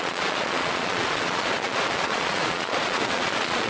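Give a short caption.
Rain falling on the fabric roof of a yurt, heard from inside: a dense, steady spread of drops with many sharper individual taps, swelling slightly now and then.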